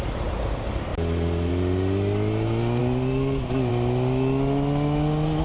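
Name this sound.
motorcycle engine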